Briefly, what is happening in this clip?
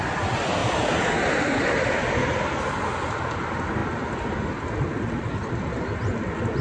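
Strong wind buffeting the microphone as a steady low rumble.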